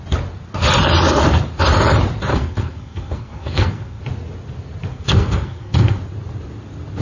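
A person slurping instant cup noodles: two long, loud slurps about half a second in, then several shorter slurps and sucks.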